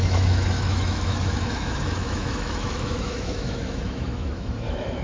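A 2012 Cadillac Escalade's 6.2-litre V8 idling steadily with cylinder 7 dead: its cylinder-deactivation lifters are stuck, leaving that cylinder with almost no compression while the engine runs.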